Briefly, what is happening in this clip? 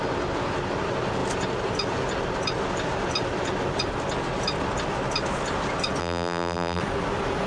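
Steady drone of a semi-truck's engine and road noise heard from inside the cab at highway speed.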